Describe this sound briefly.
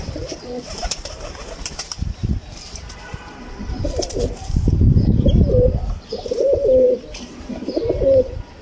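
Domestic pigeons cooing.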